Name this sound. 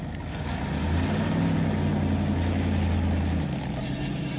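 truck engine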